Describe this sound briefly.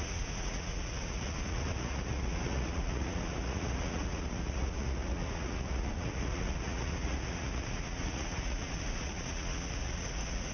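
Snake Indian Falls, a large waterfall, pouring over a rock ledge into a gorge: a loud, steady rush of falling water without a break.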